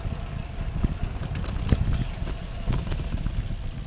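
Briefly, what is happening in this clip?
Brompton folding bicycle rolling along a paved path: steady tyre and wind rumble.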